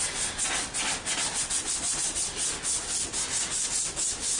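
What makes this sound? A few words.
sandpaper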